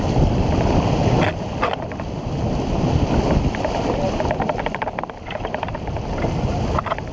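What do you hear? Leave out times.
Wind buffeting the microphone of a camera on a sailboat under way, with choppy water rushing along the hull. The noise is a loud, uneven rumble that rises and falls with the gusts.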